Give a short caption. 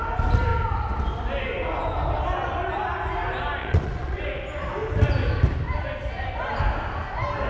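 Dodgeballs repeatedly bouncing on a wooden gym floor and smacking off players, with many sharp hits throughout, amid overlapping shouts and chatter from the players, echoing in a large gymnasium.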